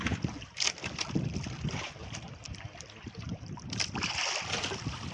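Wind buffeting the microphone and sea noise aboard a small outrigger boat, with a couple of short knocks about a second in and near four seconds.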